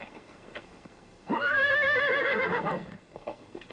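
A horse neighs once: one long whinny with a rapidly wavering pitch, lasting about a second and a half and starting about one and a half seconds in.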